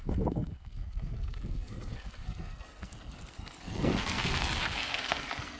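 Mountain bike coming down a gravel track and rolling past close by, its tyres crunching over loose stones, loudest about three and a half seconds in and then fading. Gusts of wind buffet the microphone.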